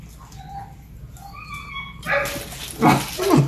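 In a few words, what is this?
dog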